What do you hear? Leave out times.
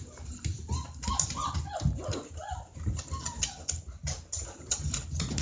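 Month-old wolfdog puppies whimpering and squeaking in many short high cries, in bunches.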